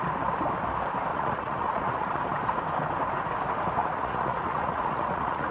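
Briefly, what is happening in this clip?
Small stream's running water, a steady even rush.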